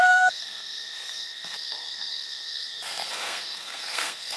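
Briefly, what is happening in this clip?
A steady chorus of night insects chirring.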